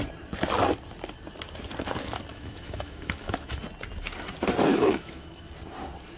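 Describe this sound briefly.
A parcel's packaging being opened by hand: wrapping crinkling and tearing in irregular bursts, with a few sharp clicks.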